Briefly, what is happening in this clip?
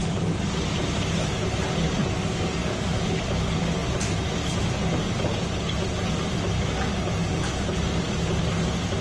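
Electric stone wet grinder running steadily, a constant motor hum and grinding as its stone roller turns pearl millet in the steel drum, with a few faint ticks.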